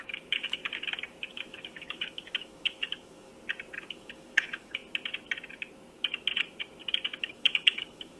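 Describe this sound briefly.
Computer keyboard typing in quick bursts of keystrokes with short pauses between, heard thin and narrow through a phone's speakerphone.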